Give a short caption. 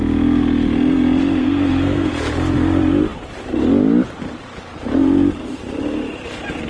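KTM enduro dirt bike engine under load on a steep slope, revved up and down in repeated bursts and falling back to low revs between them.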